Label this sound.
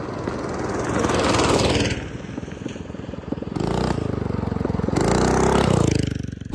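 go-kart engine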